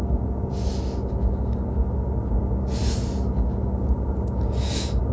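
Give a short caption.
A low, steady soundtrack drone with faint held hum tones.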